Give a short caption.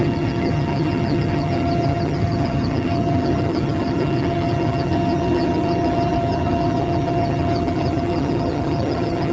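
Military helicopter running steadily, heard from inside the cabin at the open door: a loud, even whine with several held tones over a rushing noise, and a fast regular pulsing high in pitch.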